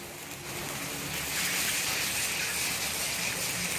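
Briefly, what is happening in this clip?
Soy sauce mixture bubbling and sizzling in a hot steel wok, stirred with a metal wok spatula, with fine crackles throughout.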